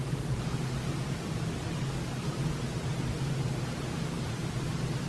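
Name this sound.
background hum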